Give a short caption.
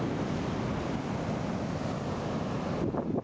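Heavy storm waves breaking and surging against a harbour sea wall in a rough sea, a sustained rushing wash, with strong wind buffeting the microphone.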